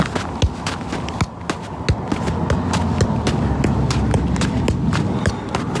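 A size 4 football being juggled: irregular thuds as the ball is struck by foot and knee, about two touches a second.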